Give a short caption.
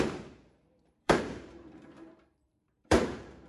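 Handgun shots ringing off the walls of an indoor shooting range.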